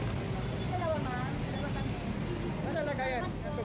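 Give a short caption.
Several people talking over a steady rumble of street traffic.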